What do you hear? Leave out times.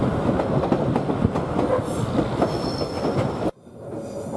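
Queensland Rail 2000 class rail motor running on a curving mountain line, its wheels squealing against the rails on the tight curves over a steady running rumble.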